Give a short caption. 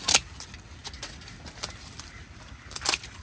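Hand pruning shears cutting the lower leaves off corn stalks: about nine sharp metallic clicks and snips at uneven intervals.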